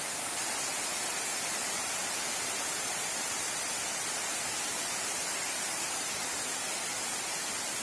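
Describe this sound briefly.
Heavy monsoon rain falling steadily: a dense, even hiss of rain on leaves and rooftops that does not let up.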